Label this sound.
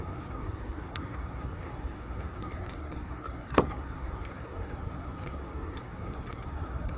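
knife scraping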